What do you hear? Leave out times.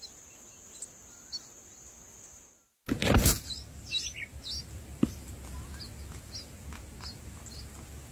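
Red-whiskered bulbuls at the nest chirping.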